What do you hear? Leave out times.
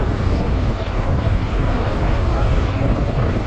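Wind buffeting the microphone over a steady low rumble, unbroken throughout.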